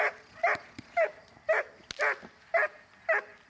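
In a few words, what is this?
dog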